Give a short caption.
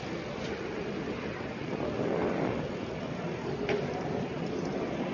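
Wind rushing over the phone's microphone, with the hum of tyres, as a bicycle rolls along a paved road.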